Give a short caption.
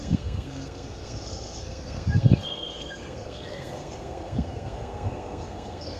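Small birds chirping now and then over a steady outdoor background hiss.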